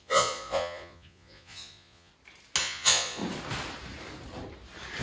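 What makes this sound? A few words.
spoon and bowl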